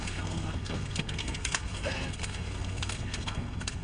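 Scattered sharp clicks and knocks of fishing gear being handled on the ice, over a steady low hum.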